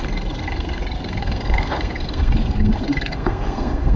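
Bicycle being ridden on a paved street: a steady low rumble from the tyres and frame, with scattered mechanical clicks and rattles from the bike.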